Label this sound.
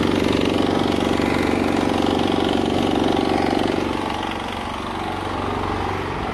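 generator engine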